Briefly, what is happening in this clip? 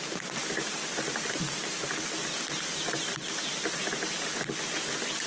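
Rain falling on a bass boat and rain gear: a steady hiss with many scattered, sharp drop ticks.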